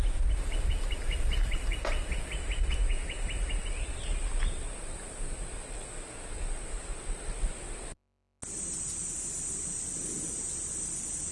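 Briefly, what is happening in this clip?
Outdoor field ambience: wind rumbling on the microphone under a steady high insect drone.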